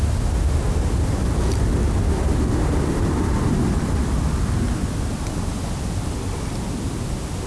he swaps the batteries fast
Glorieta, NM, USA, June 2018